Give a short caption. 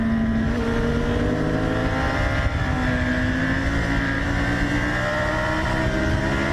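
Sport motorcycle engine at high revs, heard from on the bike, its pitch climbing and dropping again and again through gear changes and corners.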